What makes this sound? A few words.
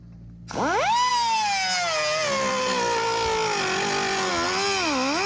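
pneumatic cutter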